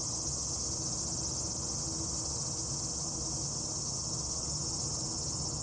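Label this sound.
cicada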